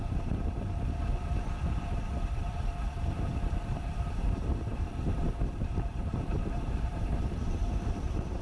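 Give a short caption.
Wind buffeting and road rumble on a bicycle-mounted action camera while a road bike rides at speed.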